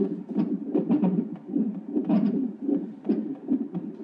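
Fetal heartbeat from a cardiotocograph's Doppler ultrasound transducer, heard through the monitor's speaker as a rapid, even whooshing pulse at about two and a half beats a second. The monitor reads about 150 beats a minute, inside the normal band between bradycardia and tachycardia.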